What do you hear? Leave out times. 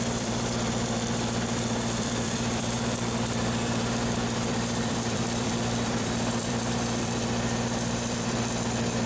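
Shielded metal arc (stick) welding on a large steel pipe joint: a steady crackling, sizzling arc with no breaks, over the even hum of an engine running steadily.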